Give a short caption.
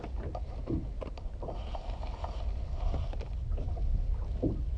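Water slapping against a small boat's hull, with wind rumbling on the microphone and a few faint knocks from handling in the boat.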